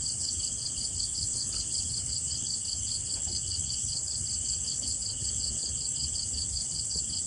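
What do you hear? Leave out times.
Night-time insect chorus in the forest: a steady, evenly pulsing trill with a continuous high, thin hiss above it, faint and unchanging throughout.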